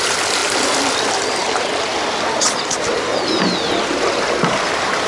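Thermal spring water running and trickling steadily through stone channels between the bathing pools.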